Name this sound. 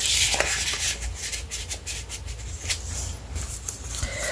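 paper pages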